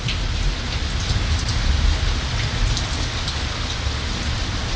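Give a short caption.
Rain from a summer thunderstorm falling steadily, with scattered close drops ticking sharply over a low rumble underneath.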